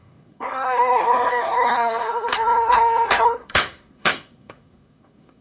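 A baby's voice holding one long, steady-pitched 'aah' for about three seconds. Near its end come five sharp knocks on the plastic high-chair tray.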